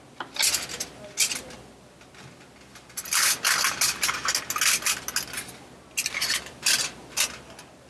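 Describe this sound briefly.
Scissors snipping through aluminium foil, the foil crinkling as it is cut and handled. The snipping comes in about five bursts of quick, crisp cuts, with short quiet pauses between them.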